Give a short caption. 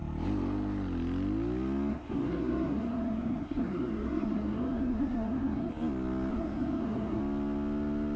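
XPro Templar X 250cc dirt bike engine with a 30mm Nibbi carburetor, accelerating hard from a launch with the rear tire spinning.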